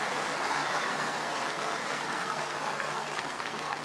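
A large audience applauding: dense, steady clapping that slowly eases off.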